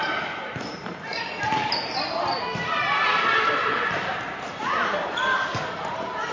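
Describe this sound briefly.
Volleyball game in a large gym: volleyballs smacked and bouncing on the court floor.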